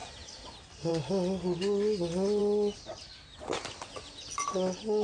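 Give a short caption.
A man humming a slow tune in long held notes, three phrases with short pauses between them, as a lullaby.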